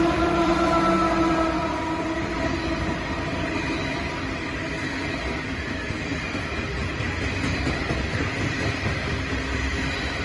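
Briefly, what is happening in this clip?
Last of three diesel-electric freight locomotives passes.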